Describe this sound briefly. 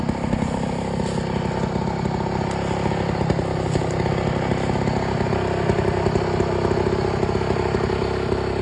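A ported Homelite Super XL Auto two-stroke chainsaw running.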